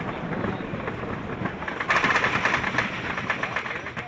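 Wooden roller coaster train rolling along the track with wheel rumble and clatter. About two seconds in, a louder, fast, steady clattering begins as the train reaches the lift hill and the chain lift takes hold.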